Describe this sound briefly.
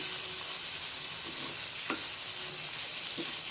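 Ginger, garlic cloves and green chillies sizzling steadily in hot mustard oil in a kadhai while being stirred with a wooden spatula, with a few light knocks of the spatula against the pan.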